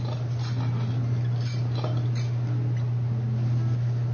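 A spoon or utensil clinking a few times against a bowl as batter is stirred, over a loud steady low hum.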